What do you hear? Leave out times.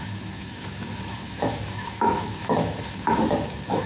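Wooden spatula scraping and knocking against a non-stick kadai at uneven intervals as sliced cabbage, carrot, onion and paneer are stir-fried, over a steady sizzle of hot oil. The vegetables are being tossed in the spices and cooked until soft.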